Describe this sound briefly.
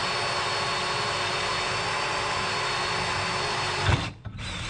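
Handheld electric drill boring through a metal pipe.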